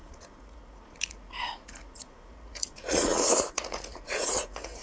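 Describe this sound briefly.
Close-miked crunching and chewing as raw soy-marinated crab is bitten and its shell cracked: a scatter of sharp cracks.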